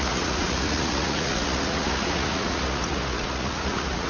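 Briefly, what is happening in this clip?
Small trout stream running fast and full, a steady, dense rush of water.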